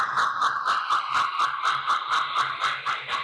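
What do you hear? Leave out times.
Model locomotive running on a layout.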